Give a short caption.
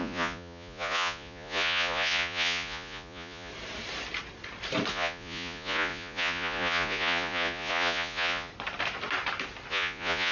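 Gift-wrapping paper rustling and crinkling in irregular crackles and a few sharper snaps as it is unrolled and folded around a cardboard shoebox.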